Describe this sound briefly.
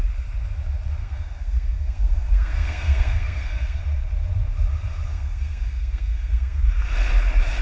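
Wind buffeting a GoPro microphone as a snowboard rides down a groomed piste, with the hiss of the board scraping across the snow coming and going in several long stretches.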